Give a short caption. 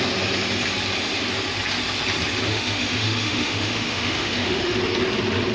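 TT-scale model trains running on a layout: a steady whirring rolling noise from the wheels on the track and the small motors.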